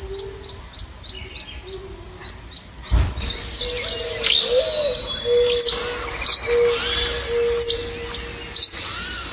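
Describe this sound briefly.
Backyard morning bird chorus: a mix of chirps and songs, including a rapid trill of short repeated high notes.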